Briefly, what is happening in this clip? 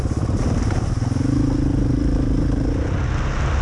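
KTM dirt bike engine running while under way, its note rising and falling briefly a couple of times with the throttle, over a steady hiss of wind or road noise.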